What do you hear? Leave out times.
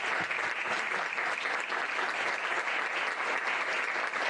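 Audience applauding.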